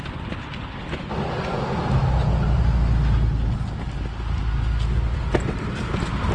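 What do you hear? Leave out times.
Wind buffeting a handheld action camera's microphone while a bicycle rides along a dirt path, with scattered clicks and knocks from the bike over bumps.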